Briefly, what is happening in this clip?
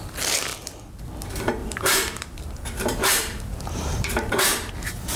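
Screwdriver tip scratching scribe lines into steel square tubing: a run of short scrapes, some of them squealing briefly, mixed with light clanks of the metal being handled.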